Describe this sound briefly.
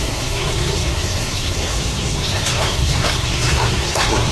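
Water running steadily from a tap into a plastic bucket already full of water, with hands slapping and splashing in it.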